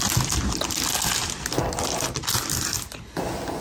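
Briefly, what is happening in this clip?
Packaging crinkling and rustling as it is handled, in irregular uneven bursts.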